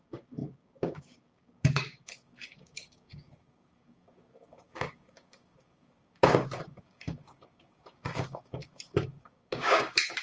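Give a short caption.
Trading card packs being torn open and their foil wrappers crinkled.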